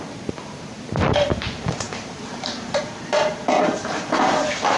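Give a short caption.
Plastic juicer parts and a steel cup being handled and fitted together: irregular clinks and knocks.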